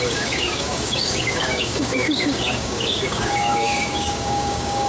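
Birds chirping in many quick, short high calls among the trees. A single long steady whistled note comes in a little past halfway, and a few sharp clicks sound near the end.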